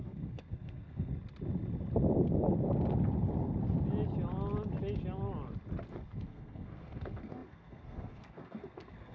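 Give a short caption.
Gusty wind buffeting the microphone on an open fishing boat, with water slapping the hull.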